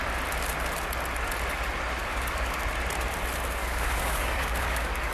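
Steady rush of wind and driving sleet, with a low rumble of wind buffeting the microphone.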